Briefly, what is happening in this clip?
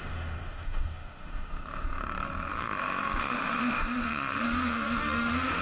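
Enduro motorcycle engine heard close up from an onboard camera while riding, its pitch rising and falling with the throttle, with a few knocks along the way.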